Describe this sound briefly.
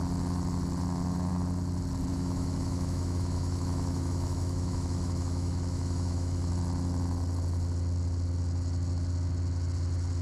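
Magni M24 gyroplane's engine and pusher propeller droning steadily in flight, heard inside the cockpit.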